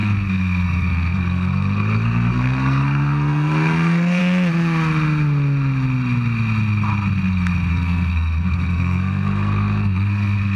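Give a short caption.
A 190cc pit bike's single-cylinder four-stroke engine, heard from a camera mounted on the bike, revving hard around a track.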